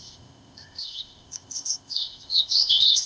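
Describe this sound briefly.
Male painted bunting singing.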